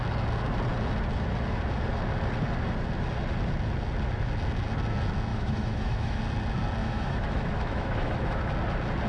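Steady running noise from a moving road vehicle: a constant low engine and road rumble with no change in pace.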